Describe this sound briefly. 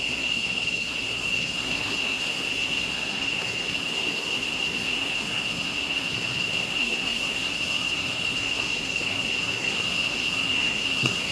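Steady high-pitched drone of forest insects.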